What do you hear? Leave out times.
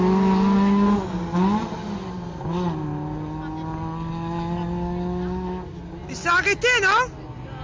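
Race car engine in an autocross heat on a dirt track, revving hard, its note climbing under acceleration and dropping back at gear changes and corners, over and over.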